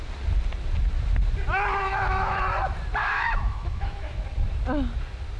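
Wind rumbling on the microphone, with a man's voice over it: a long held shout about two seconds in, a shorter yell right after, and a brief falling cry near the end.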